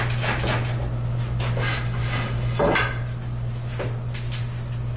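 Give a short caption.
Daybed parts being handled and set down.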